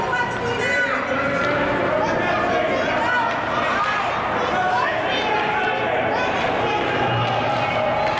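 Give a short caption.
Spectators' voices in an ice hockey arena, several people calling out and talking over one another, with occasional clacks of sticks and puck on the ice.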